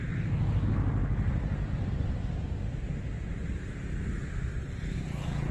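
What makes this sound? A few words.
engine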